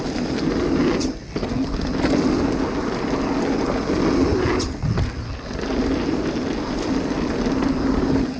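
Mountain bike riding fast down a dirt trail: knobby tyres rolling and rumbling over packed dirt, with a steady wind rush on the microphone. The noise drops away briefly a few times.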